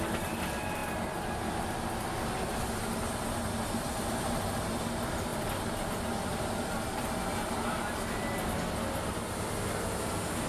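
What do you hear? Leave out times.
Scania N94UB Omnidekka double-decker bus heard from inside the passenger saloon while under way: its nine-litre five-cylinder diesel engine running steadily under road and tyre noise.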